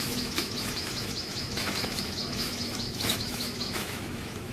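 Nylon tent fabric rustling and a tent pole clicking as a dome tent is handled and taken down. Behind it runs a rapid series of short high chirps, about five a second, that stops about four seconds in.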